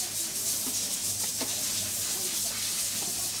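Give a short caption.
Light rubbing and small clicks of fibre-optic patch-cord connectors being wiped on a lint-free pad and plugged into an optical test meter, over a steady hiss and a low hum.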